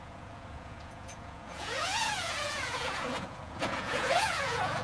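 The Mazda Bongo Friendee's powered pop-up roof mechanism moving the canvas top: a wavering whine and squeak that glides up and down, starting about two seconds in, over a low steady hum.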